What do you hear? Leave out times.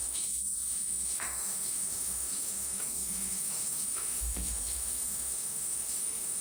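Hands rubbing and lathering a wet golden retriever puppy's fur, soft wet rubbing with scattered small clicks, over a steady high-pitched hiss.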